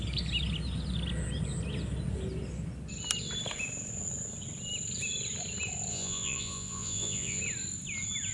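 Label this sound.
birds and insects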